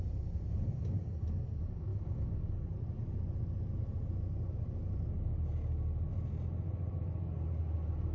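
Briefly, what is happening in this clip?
Kenworth dump truck's diesel engine running with a steady low rumble, with a few brief clicks over it.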